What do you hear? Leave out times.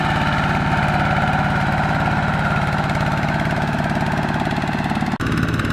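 Single-cylinder diesel engine of a two-wheel walking tractor running steadily under load as it drags a loaded trailer through paddy mud.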